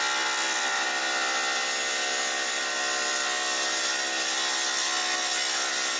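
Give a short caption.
Wood lathe running while a turning tool cuts a spinning monkey puzzle log, a steady rough scraping of wood shavings over the machine's hum.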